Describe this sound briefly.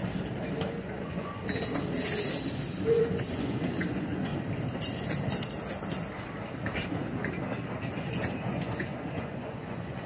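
Railroad train rolling past, its wheels clicking over the rails with a steady rumble.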